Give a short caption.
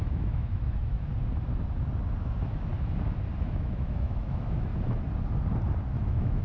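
Steady low rumble of wind buffeting a microphone mounted on the outside of a moving car, mixed with tyre and road noise inside a road tunnel.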